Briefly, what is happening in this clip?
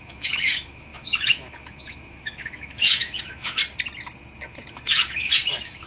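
Pet budgerigar chirping in short bursts of rapid, high twittering, with a couple of soft knocks later on.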